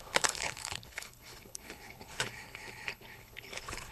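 Biting into a Jersey Mike's Italian sub and chewing close to the microphone: a bite near the start, then a scatter of crunchy clicks and crackles from the bread in the mouth.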